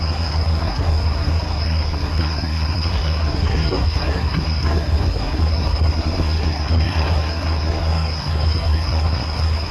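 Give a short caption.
Steady low engine rumble in a harbour, with a faint constant high whine and a few small ticks over it.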